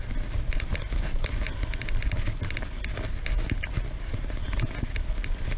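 Wind rumbling on the microphone of a camera riding on a moving bicycle, with irregular light clicks and rattles from the bike going over the lane surface.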